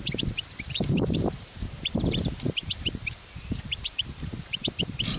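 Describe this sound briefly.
European goldfinches twittering: quick runs of short, high chirps throughout, exchanged between a caged bird and a wild one.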